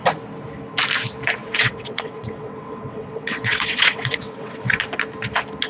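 Typing on a computer keyboard: irregular runs of keystroke clicks, densest about three and a half seconds in, over a steady faint electrical hum.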